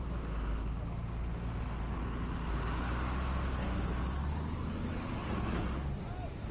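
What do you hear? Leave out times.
Bus engine running hard under load as the bus works through deep mud and rocks, its pitch rising and falling with the throttle.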